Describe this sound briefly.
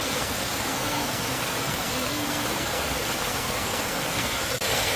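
Fast river water rushing over rocks, a steady full roar of white water.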